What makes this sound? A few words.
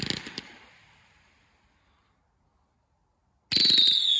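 firework cake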